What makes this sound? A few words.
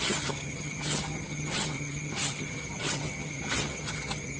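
banknotes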